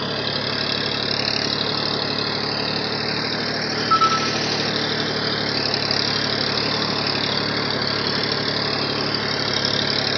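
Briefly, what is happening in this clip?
Massey Ferguson 1035 DI tractor's three-cylinder diesel engine running steadily while the tractor is driven.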